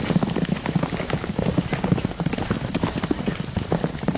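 Hooves of several horses cantering past on a dirt track: a fast, irregular patter of hoofbeats with no let-up.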